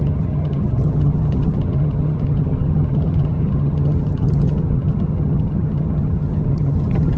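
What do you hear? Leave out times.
Car driving on city streets.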